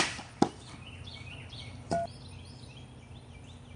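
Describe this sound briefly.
A baseball bat smacking a pitched Coke bottle.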